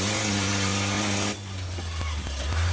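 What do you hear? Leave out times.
Volvo 940GL banger race car's engine heard from inside the cabin, running loud with its exhaust gone.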